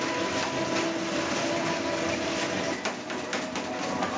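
Steady hum of bakery machinery running, with a few sharp clicks and taps from about three seconds in.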